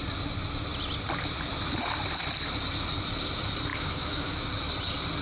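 Hooked fish thrashing at the surface of the pond, with a burst of splashes about one and a half seconds in and a few smaller splashes, over a steady low rumble and a high hiss.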